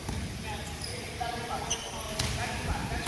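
A basketball bouncing on an indoor court floor, with players' voices calling out over it.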